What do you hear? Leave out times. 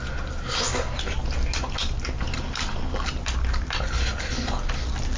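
Close-miked chewing and biting of a spicy seafood stew of squid, shrimp and beef tripe, with many short wet clicks of mouth and food following one another.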